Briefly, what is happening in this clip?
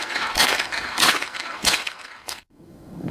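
AR-style rifle fired semi-automatically in strings of sharp cracks, each with a short echo.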